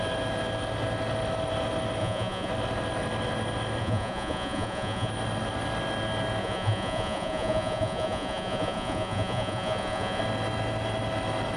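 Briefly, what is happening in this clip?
Helicopter in flight heard from inside the cabin: a steady drone of rotor and turbine, with a low pulsing hum under several steady whining tones.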